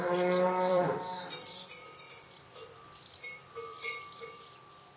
Single moo, with birds (Swallow) chirping and cowbell in background . Matched Stereo Pair (Clippy XLR, by FEL Communications Ltd) into Sound Devices Mixpre-3
mooing, farm, barn, cattle